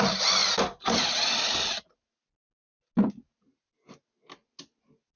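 Cordless drill-driver spinning screws out of the plastic lid of a LiFePO4 battery case, in two short runs. A single knock follows, then a few light clicks.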